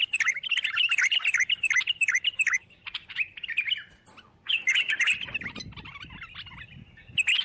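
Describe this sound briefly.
Bulbul singing.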